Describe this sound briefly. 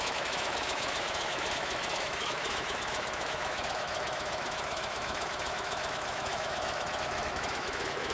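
Buell Firebolt XB12R's air-cooled V-twin engine idling steadily, with a fast, even pulse.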